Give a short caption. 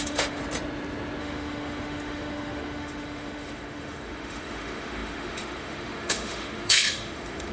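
Forge fire burning under a forced-air blast.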